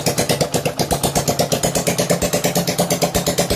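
Hero CD Deluxe's single-cylinder four-stroke engine idling steadily with the silencer removed: an even, rapid chuffing of about ten exhaust pulses a second. This is its first run after a top-end rebuild to cure oil burning and white smoke.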